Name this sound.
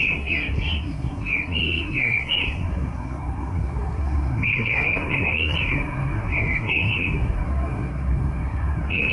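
bird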